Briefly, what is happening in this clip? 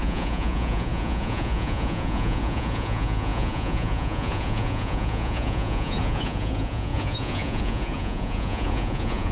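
1996 Ashok Leyland 1611 Comet Super truck's diesel engine running steadily while the truck is driven along, heard from inside the cab, with road and cab noise over it.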